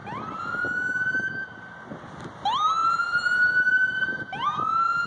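Emergency vehicle siren wailing in three repeated sweeps, each climbing quickly in pitch and then holding, louder from about halfway through.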